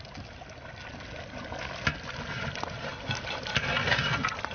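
Fresh green peas poured into a large aluminium pot of rice frying in oil and spices: many small patters and clicks over a steady sizzle, growing louder as the peas pour in.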